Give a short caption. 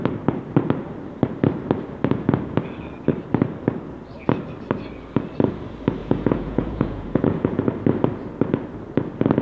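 Aerial fireworks display.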